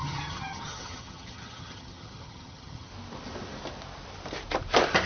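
Long wooden boards toppling over and clattering, a quick cluster of loud knocks about four and a half seconds in.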